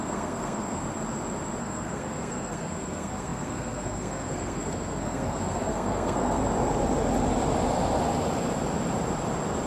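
Steady, high-pitched drone of insects, one unbroken tone, over a low rushing background noise that swells slightly after the middle.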